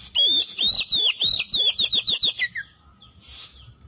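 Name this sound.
magpie-robin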